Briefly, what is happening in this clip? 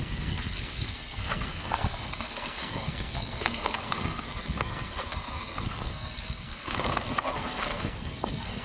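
Mountain bike rolling over a rough dirt singletrack: wind rumbling on the handlebar-mounted camera's microphone, with the bike's rattles and clicks over bumps.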